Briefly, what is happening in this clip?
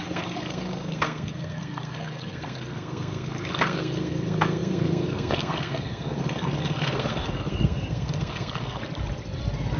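Water trickling with irregular small splashes and drips, over a low steady hum that grows louder.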